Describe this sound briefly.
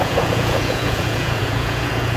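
Outdoor street ambience: a steady low rumble of distant traffic.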